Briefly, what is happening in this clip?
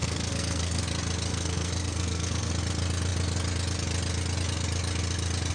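Inboard engine of a motorized outrigger fishing boat (bangka) running steadily under way.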